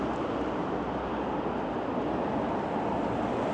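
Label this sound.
wind noise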